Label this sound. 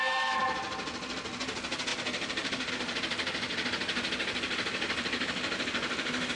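steam locomotive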